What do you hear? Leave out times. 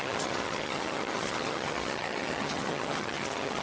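Steady, faint hiss of background noise, with a few soft ticks.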